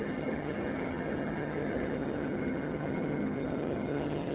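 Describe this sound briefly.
TEP70 diesel locomotive moving slowly past, its diesel engine running loud and steady.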